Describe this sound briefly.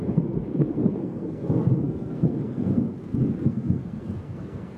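Heavy rain pouring down.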